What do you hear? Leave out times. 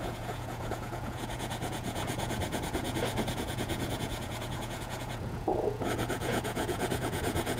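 Coloured pencil shading on drawing-pad paper: a rapid scratchy rubbing of short back-and-forth strokes, with a few brief pauses.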